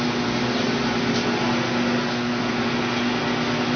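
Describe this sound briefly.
Steady machine hum with a low, unchanging tone over a faint hiss of background noise.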